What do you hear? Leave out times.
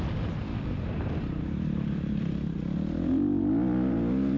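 Motocross bike engines on a track, revving up in repeated rising sweeps and dropping off again, sometimes several at once, over a steady rumbling din.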